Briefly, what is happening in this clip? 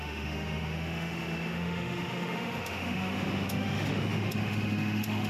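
A motor vehicle's engine running and growing louder, its pitch shifting a few times.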